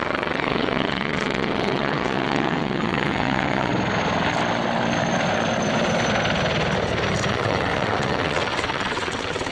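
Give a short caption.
Mil Mi-24V Hind E attack helicopter flying a display pass: the pulsing beat of its main rotor over the rush of its twin turboshaft engines.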